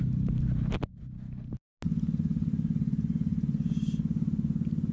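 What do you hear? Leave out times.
Small outrigger boat's engine running steadily with a fast, even pulsing beat.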